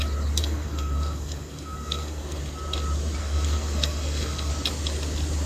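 A vehicle's reversing alarm beeping in short even beeps, about one a second, over a steady low engine drone, with faint clicks. The beeps stop near the end.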